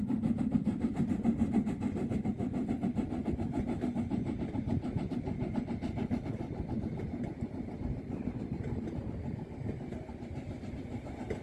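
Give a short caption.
Narrow-gauge steam locomotive 99 7241-5, a 2-10-2 tank engine, working under steam and chuffing as it approaches.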